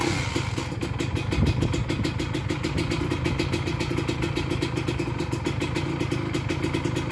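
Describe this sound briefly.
Kawasaki KMX 125's two-stroke single-cylinder engine started from cold on a freshly fitted OKO 28 mm flatslide carburetor.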